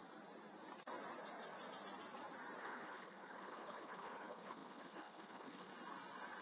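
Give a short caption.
Steady, high-pitched buzzing chorus of summer insects.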